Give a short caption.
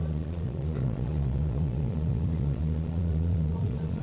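Volvo B7TL double-decker bus heard from inside the saloon: its diesel engine runs steadily under way, with a transmission whine that rises and falls as the bus speeds up and slows.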